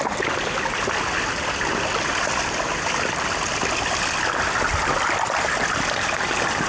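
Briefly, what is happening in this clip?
Shallow water running steadily along a narrow stone-lined channel, with scattered small clicks.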